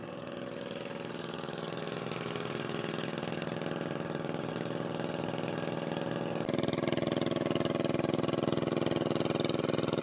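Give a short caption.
Walk-behind hand tractor's engine running steadily as it tills a muddy rice paddy.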